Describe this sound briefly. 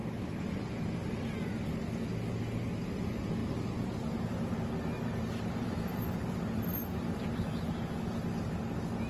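A few short, faint meows from a street cat over a steady, low, engine-like hum of street noise.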